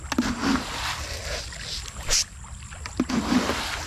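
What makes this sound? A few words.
fish feed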